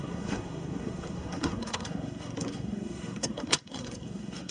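Rover 25 plastic dashboard and centre-console trim clicking as it is pressed back into place by hand, with one sharp snap a little before the end. A steady motor drone runs underneath.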